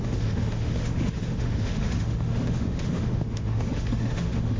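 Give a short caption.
Truck cab interior while driving a rutted, muddy dirt road: the engine drones steadily under a constant rough road noise, with many small rattles and knocks from the cab and the rough surface.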